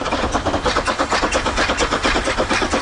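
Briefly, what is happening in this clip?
Narrow-gauge steam locomotive working hard with a train, its exhaust chuffing in a rapid, steady beat.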